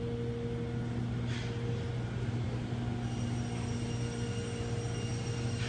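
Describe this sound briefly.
Cabinet factory machinery running steadily.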